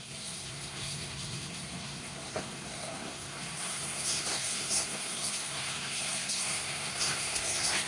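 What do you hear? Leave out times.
Vegetables sizzling in a hot iron kadhai as soy sauce goes in and they are tossed with a slotted steel spatula, which scrapes against the pan.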